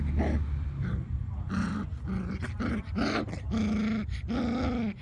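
Puppies play-fighting, giving a string of short pitched growls and whines, about ten in all, the longer ones in the second half.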